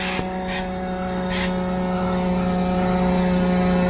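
Steady hum of a carpet-cleaning truckmount's vacuum pulling through an upholstery tool. About half a second in there is a click, followed by two short bursts of hiss.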